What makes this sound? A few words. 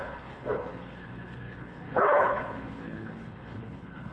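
dog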